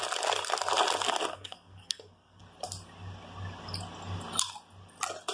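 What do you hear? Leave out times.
Close-up chewing and crunching while eating, with a crinkly foil chip bag of Doritos rustling loudly in two long spells.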